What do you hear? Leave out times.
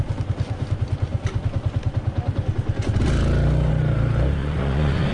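Motorcycle engine idling with an even, rapid pulse.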